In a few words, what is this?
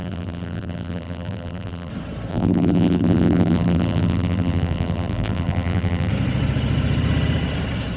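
motorcycle engine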